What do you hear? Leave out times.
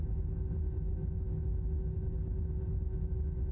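Jet airliner heard from a window seat inside the cabin while it taxis.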